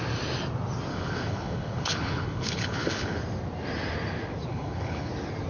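A golf chip shot: one sharp click of the club striking the ball about one and a half seconds in, followed by a few fainter ticks, over a steady faint outdoor background.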